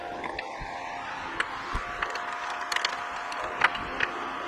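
Scattered light clicks and taps of hand tools against a steel welding table, over a faint steady hum.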